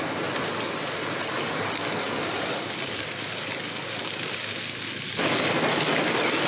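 Sea waves washing onto a sandy beach, a steady rushing hiss that turns abruptly louder about five and a half seconds in.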